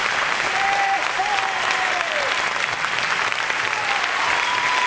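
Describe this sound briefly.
Concert audience applauding steadily.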